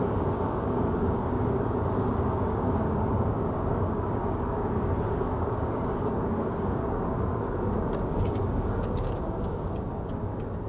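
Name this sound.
car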